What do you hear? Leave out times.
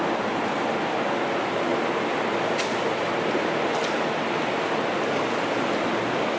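Loud, steady rushing noise of a 15-opening plywood hot press at work, with a few short sharp clicks.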